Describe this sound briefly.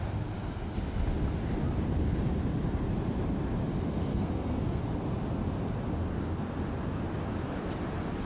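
Ocean surf washing in steadily on a sandy beach, with wind buffeting the microphone.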